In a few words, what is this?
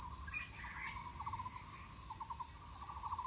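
bird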